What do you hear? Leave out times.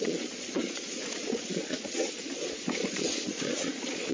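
Irregular crackling and rustling of dry leaf litter and twigs as a jaguar steps and noses through the forest floor, over the steady hiss of a camera-trap recording.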